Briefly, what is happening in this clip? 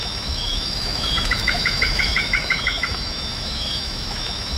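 Night rainforest chorus: a steady high insect drone with soft regular chirps.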